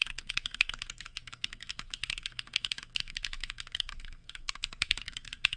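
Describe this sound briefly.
Typing on a Linworks x TGR Dolice Alice-layout mechanical keyboard with BSUN switches on an aluminium plate and Linworks retro keycaps: a couple of single key presses.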